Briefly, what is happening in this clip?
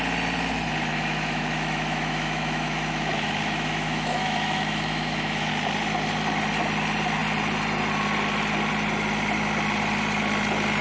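36 hp John Deere tractor's diesel engine running steadily under load while a tractor-mounted 7-foot rotavator tills the soil.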